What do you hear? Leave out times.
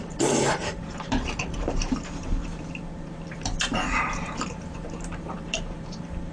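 Close-miked eating sounds.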